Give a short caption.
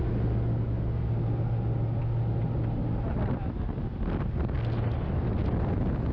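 Small single-engine jump plane's engine and propeller droning steadily, with wind rushing in through the open jump door and buffeting the microphone.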